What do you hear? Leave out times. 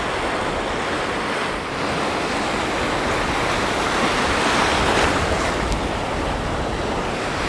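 Sea waves washing and breaking in shallow water around a wading angler.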